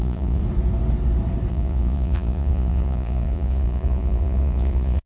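Steady drive noise of a Scania's diesel engine and tyres on the road, heard from inside the moving vehicle: a low rumble with a couple of faint steady tones. It cuts out completely for a moment near the end.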